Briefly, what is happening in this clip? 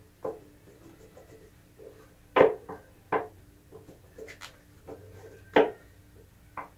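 A tarot deck being shuffled by hand.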